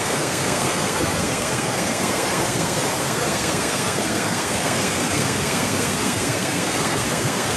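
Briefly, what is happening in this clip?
Swift, shallow rocky stream rushing through rapids: a steady, unbroken sound of white water.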